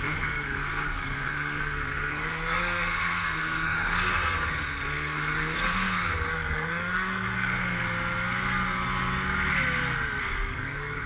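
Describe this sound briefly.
Snowmobile engine running while being ridden through deep snow.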